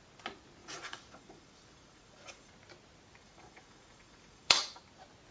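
Metal paint can lid being pried up with a piece of curtain rod hardware used as a makeshift opener: a few light metallic clicks, then one sharp loud click just before four and a half seconds in as the lid comes free.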